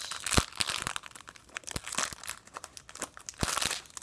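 Foil Pokémon booster pack wrappers crinkling and rustling in the hands, in irregular crackly bursts with a few sharp ticks among them.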